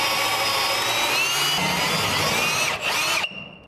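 Cordless drill boring a hole through a wooden framing plate, its motor running steadily under load. It stops about three seconds in, gives one short second burst, then falls quiet.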